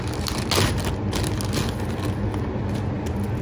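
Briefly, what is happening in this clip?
Small handling noises as a wrapped jewelry package is opened.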